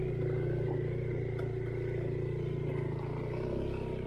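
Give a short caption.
Engine of an all-wheel-drive off-road motorcycle running under load as it is ridden, its pitch holding fairly steady with small rises and dips.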